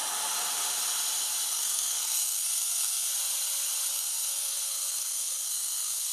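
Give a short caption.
Steady low rumble with hiss.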